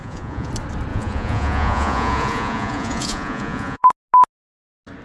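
Two short, loud censor bleeps, a steady beep tone, a little after four seconds in, cut into dead silence: edited-in bleeps covering swearing after a finger was pinched by the magnet. Before them a rushing noise with low rumble swells and fades.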